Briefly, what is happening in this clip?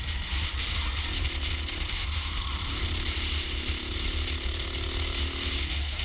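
Racing kart engine heard onboard at full race speed. Its pitch climbs again and again under acceleration and falls away in short dips where the throttle comes off for corners.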